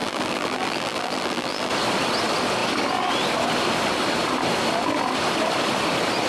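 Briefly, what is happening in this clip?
Pigs vocalizing: scattered short grunts and squeals over a steady outdoor hiss.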